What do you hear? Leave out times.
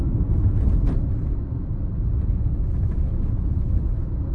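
Road noise heard inside a moving car: a steady low rumble of tyres and engine.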